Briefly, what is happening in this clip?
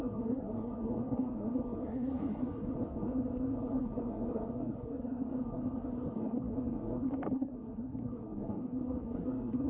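Steady rush of wind and road-tyre noise on a road bike's action-camera microphone, riding at about 20–25 km/h.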